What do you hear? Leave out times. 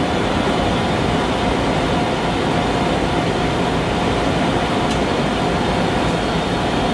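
Steady industrial machinery noise from a running automated CNC turning cell and the factory floor around it.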